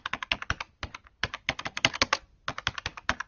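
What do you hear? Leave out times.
Computer keyboard being typed on hard and fast: rapid runs of sharp key clicks broken by short pauses.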